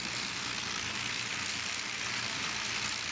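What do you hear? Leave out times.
Avro Lancaster's four Rolls-Royce Merlin V12 engines idling steadily on the ground, a deep, even propeller-engine drone.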